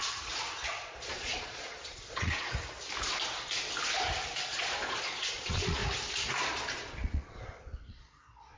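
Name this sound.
footsteps in water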